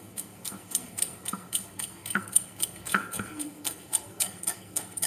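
Metal wire whisk beating batter in a glass bowl, its wires ticking against the glass about four times a second.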